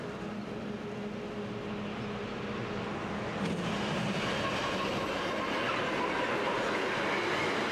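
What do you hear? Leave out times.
Container freight train passing: wagons rolling along the rails, with clickety-clack and some high wheel squeal over a steady hum.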